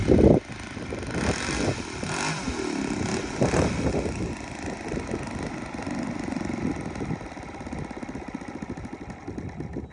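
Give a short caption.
OS FS-120 four-stroke glow engine of a quarter-scale model Piper Cub running at low throttle as the plane taxis on grass.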